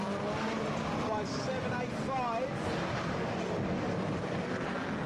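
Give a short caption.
Engines of several banger-racing cars revving hard on a shale oval, their pitches rising and falling over one another as the cars race past.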